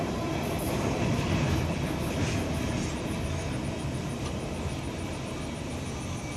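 Freight train rolling away on the track, its wheel-on-rail rumble and clatter slowly fading.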